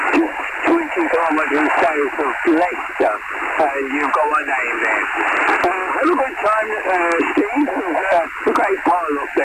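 Single-sideband voice transmission on the 40 m amateur band, received on a Xiegu X6200 transceiver and heard through its speaker: German-language speech squeezed into a narrow, thin-sounding band over steady hiss, with laughter near the end.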